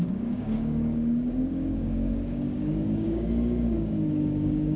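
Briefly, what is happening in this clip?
Single-deck bus engine heard from inside the passenger saloon.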